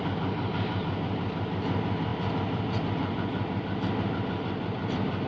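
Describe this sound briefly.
Diesel-electric locomotive's engine running with a steady throb as the locomotive moves slowly away, the sound gradually fading.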